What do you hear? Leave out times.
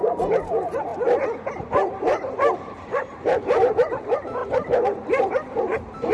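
A group of stray dogs yipping and whining in short, rising-and-falling calls, over and over, with scattered clicks, excited at feeding time.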